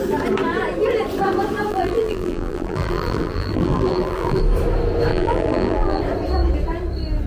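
Indistinct, low voices in the background, with low handling thumps. From about halfway a faint high chirp repeats evenly, a couple of times a second.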